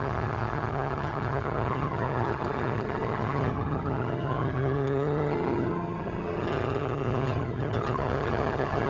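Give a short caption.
Yamaha FJR1300 motorcycle's inline-four engine accelerating.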